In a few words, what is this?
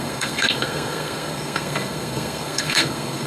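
model wheels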